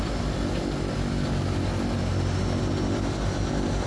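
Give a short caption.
Propeller aircraft's engines and propellers running while the plane taxis, heard from inside the small cabin as a steady drone with a low propeller hum.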